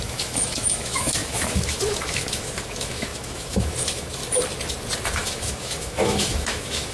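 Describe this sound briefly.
Seven-week-old pocket beagle puppies' claws clicking and pattering on a hardwood floor as they play.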